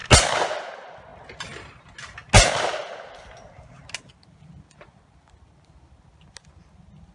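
Two shotgun shots fired at clay targets, a little over two seconds apart, each with a trailing echo that dies away over about a second.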